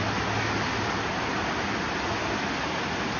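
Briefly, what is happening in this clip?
Steady rushing hiss of flowing water in a garden stream, even and unbroken.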